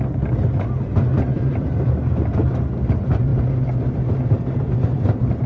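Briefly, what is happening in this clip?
Ride-on miniature train rolling along its track, heard from an open passenger car: a steady low rumble from the wheels with scattered clicks and rattles from the cars.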